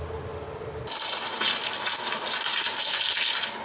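Manual toothbrush scrubbing teeth with quick back-and-forth strokes. It starts about a second in and stops just before the end.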